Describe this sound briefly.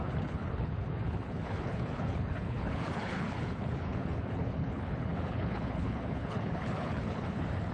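Wind buffeting the microphone in gusts over a steady low rumble of a passing cargo ship and the water.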